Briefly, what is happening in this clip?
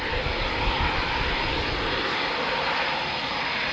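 Eurofighter Typhoon's twin EJ200 jet engines running at taxi power: a steady rush with a thin high turbine whine.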